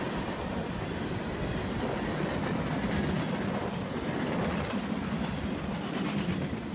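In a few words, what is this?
freight train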